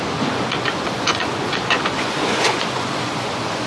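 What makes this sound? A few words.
rustling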